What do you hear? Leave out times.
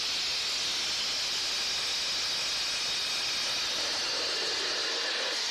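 Waterjet cutting machine: a steady hum with several fixed tones.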